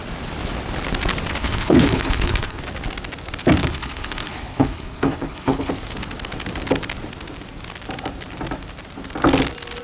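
Longcase clock being hand-wound with a crank key: the click ratchets over the ratchet wheel in a fast run of clicks as the weight's cable winds onto the drum, with a few louder knocks at irregular intervals.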